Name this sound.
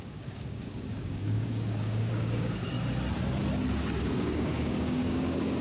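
vehicle engine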